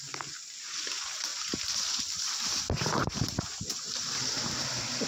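Leaves and branches rustling and snapping as someone pushes through dense undergrowth, loudest about three seconds in, over a steady high hiss. A low droning hum comes in near the end.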